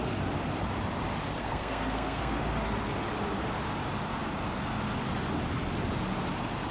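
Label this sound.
fire engine siren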